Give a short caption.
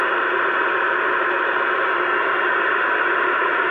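CB radio receiver hissing with steady, loud static from its speaker, no voices coming through.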